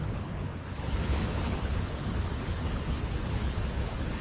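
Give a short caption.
Water pouring over a concrete weir: a steady rushing noise that breaks off abruptly a few times.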